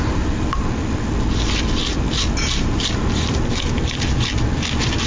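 A spatula scraping and dabbing wet lead-oxide battery paste onto a lead grid over a plastic sheet: a run of short scraping strokes, about two or three a second, starting about one and a half seconds in, over a low steady rumble.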